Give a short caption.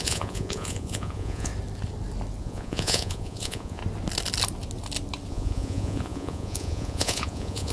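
Fresh coriander being cut with a knife over a plate: crisp crunches through the stems at irregular intervals, some louder than others.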